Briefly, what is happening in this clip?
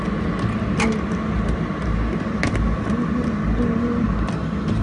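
Green plastic lid of a Milo tin handled and pressed onto the can, giving a few short sharp clicks.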